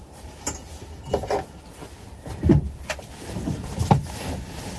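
Utility vehicle's engine idling with a steady low rumble, with several scattered knocks and clunks, the loudest a little past the middle.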